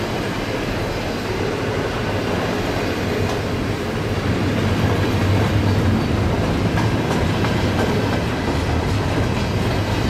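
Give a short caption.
Container wagons of a long intermodal freight train rolling steadily past at close range: a continuous loud rumble and clatter of wheels on the rails.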